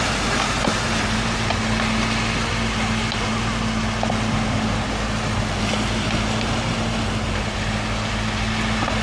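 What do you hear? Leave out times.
A steady low engine-like hum, with scattered faint clicks.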